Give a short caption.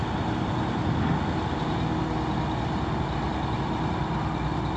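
BEML BD80 crawler bulldozer running as it pushes landfill waste with its blade.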